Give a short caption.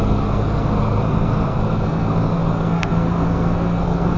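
Mercedes-Benz Citaro G articulated bus idling at a standstill: a steady low engine rumble.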